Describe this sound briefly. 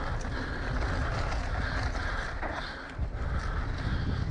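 Mountain bike ridden fast down a dry dirt trail: wind buffeting the microphone in a heavy low rumble, over the hiss of tyres on dirt, with frequent clicks and rattles from the bike.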